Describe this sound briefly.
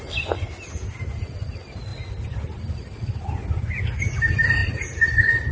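Wild birds chirping and calling.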